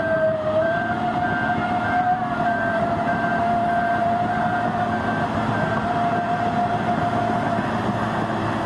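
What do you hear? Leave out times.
Case 1650M LGP crawler bulldozer running under load as it drives on its tracks, its engine and drive giving a steady whine that wavers slightly in pitch.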